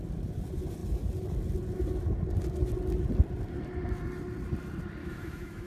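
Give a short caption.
Wind rumbling on the microphone.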